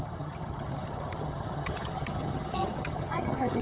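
Low, steady rumbling noise on an open boat, with scattered light clicks. A faint voice comes in near the end.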